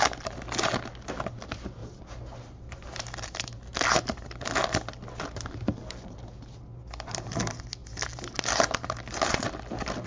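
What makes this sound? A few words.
card pack wrapper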